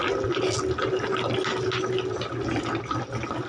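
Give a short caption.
Pork and chicken caldereta bubbling in a pan as tomato sauce is squeezed into it from a plastic pouch, with scattered ticks and two sharp clicks.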